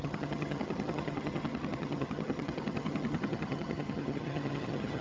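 Helicopter's main rotor beating in a fast, steady rhythm over the engine's steady drone, heard close from the aircraft's open doorway.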